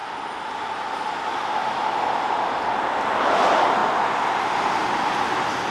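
REM Alstom Metropolis electric light-metro train passing on a test run: its running noise builds to a peak about three and a half seconds in as it goes by, then fades as it moves away.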